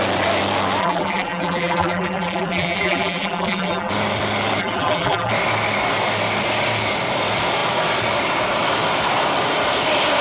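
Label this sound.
jet engine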